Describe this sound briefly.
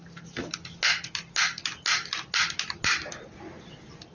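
Piezo igniter of a long flexible-neck lighter clicking over and over as it is worked to light a candle wick.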